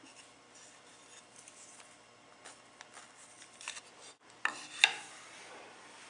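Light handling noises: scattered small clicks and rubbing, with two sharper clicks about four and a half seconds in, the second one the loudest.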